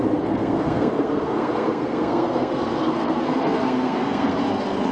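A pack of late model stock cars racing past, their V8 engines running at speed in a loud, steady drone.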